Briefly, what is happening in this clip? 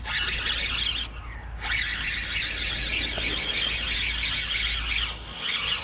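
Insects buzzing loudly and steadily in the grass.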